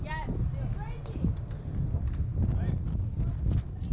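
Wind buffeting the microphone as a steady low rumble, with bits of people's voices nearby.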